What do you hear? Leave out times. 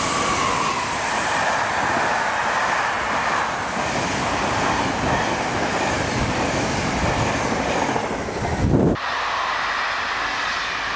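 Electric passenger trains passing through suburban stations: a steady run of wheel and rail noise with clicking over the rail joints.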